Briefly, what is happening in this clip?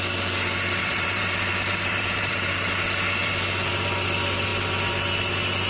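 Tractor diesel engine running steadily at a constant speed, heard from the driver's seat while pulling a round baler.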